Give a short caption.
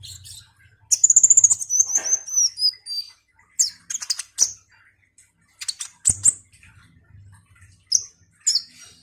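Caged male kolibri ninja sunbird singing: rapid high-pitched chirps and twittering phrases.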